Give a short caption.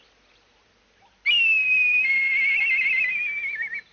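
Eagle cries.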